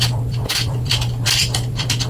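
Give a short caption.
Allen key turning an M4 screw down into the laser engraver's carriage bracket: a run of short, sharp metallic clicks and scrapes, about a dozen, irregularly spaced, over a steady low hum.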